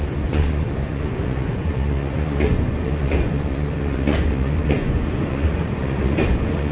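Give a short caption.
Empty ballast hopper wagons of a freight train rolling past close by: a steady low rumble, with the wheels clacking over rail joints at irregular intervals.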